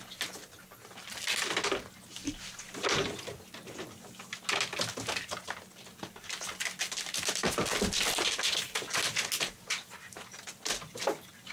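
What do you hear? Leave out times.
A kitten climbing a wrapped scratching post: irregular scratching as its claws grip and pull on the wrapping, with occasional knocks and thumps, over a faint steady hum.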